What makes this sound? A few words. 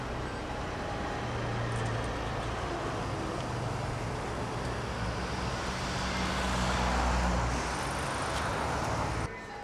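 bus engine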